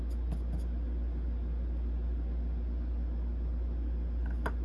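Steady low background hum with a faint hiss, broken by a few faint light ticks early on and one shortly before the end.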